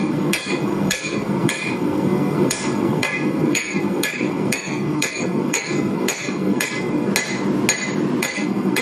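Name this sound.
hammer on anvil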